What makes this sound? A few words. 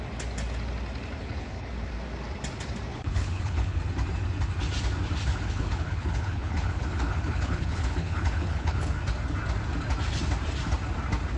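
steam traction engine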